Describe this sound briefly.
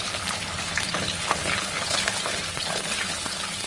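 Chopped onion and capsicum sizzling in hot oil in a pan, stirred with a wooden spatula that scrapes and clicks against the pan.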